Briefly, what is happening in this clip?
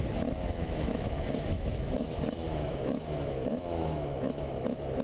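Yamaha YZ125 two-stroke motocross engine running under way, heard from on the bike. Its pitch repeatedly sweeps up as it revs and drops back, several times over.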